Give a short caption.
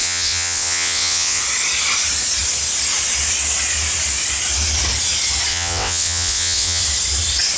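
Steam jet gun of a diesel-heated steam cleaner spraying steam at up to 16 bar: a steady, loud hiss that starts as the gun is opened, with a low hum underneath.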